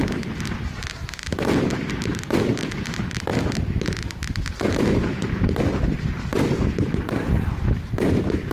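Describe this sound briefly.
Fireworks display.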